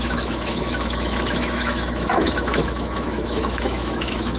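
Steady running water, with a short knock about two seconds in and another right at the end.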